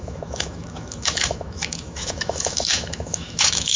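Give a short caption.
Small clicks, taps and scrapes of a plastic mounting plate and a thin metal clip being handled and worked apart: a Blink floodlight mount's siding clip being removed.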